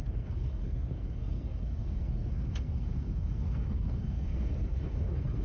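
Steady low rumble of a moving vehicle heard from inside the cab, with engine and road noise; it cuts off abruptly at the end.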